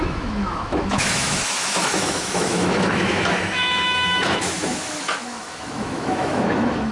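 Sapporo streetcar 240-type's compressed-air gear venting: a click about a second in, then a loud air hiss lasting about five seconds. About halfway through a short buzzer tone sounds, and further clicks come near the end of the hiss.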